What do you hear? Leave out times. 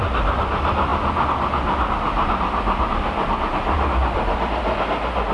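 Steam-hauled train behind LSWR S15 No. 506 running away into the distance: a steady rumble of the train on the track that slowly fades.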